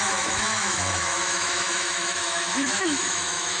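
Quadcopter drone flying close by: a steady propeller buzz whose pitch wavers at first, then holds steady.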